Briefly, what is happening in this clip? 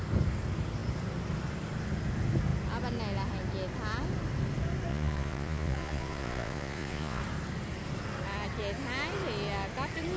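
Street traffic of motorbikes riding past, a steady low engine rumble.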